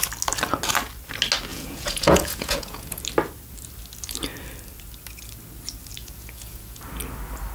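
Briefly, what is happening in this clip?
A person chewing and biting food close to the microphone, with crunching and wet mouth clicks that come thick and irregular.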